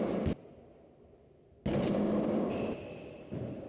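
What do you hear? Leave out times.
A basketball thudding repeatedly, bouncing on a hardwood floor and hitting the hoop, about eight sharp impacts. Each one rings out with a long echo off the bare walls of an enclosed racquetball court.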